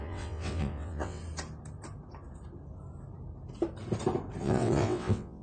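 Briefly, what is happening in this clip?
Scattered light metallic clinks and knocks from engine parts and tools being handled on a dismantled engine.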